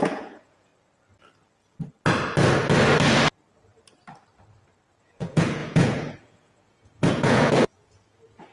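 Hammer tapping cable clips into a wooden board, in four quick runs of several blows each, with short pauses between the runs.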